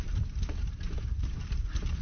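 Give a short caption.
Mountain bike rattling and clattering at speed over a rough, rutted dirt trail, a fast run of knocks and clicks from the frame, chain and tyres over a heavy low rumble of wind on the microphone.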